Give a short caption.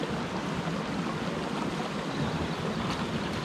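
A small mountain stream running: a steady, even rush of water.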